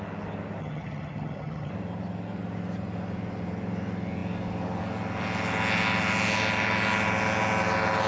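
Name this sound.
ultralight aircraft engine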